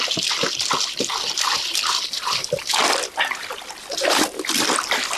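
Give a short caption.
Milk being poured through a strainer.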